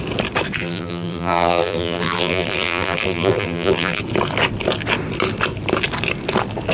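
Close-miked eating sounds: a piece of fried egg bitten and chewed. A steady run of short wet mouth clicks and smacks, with a longer, denser sound about one and a half seconds in.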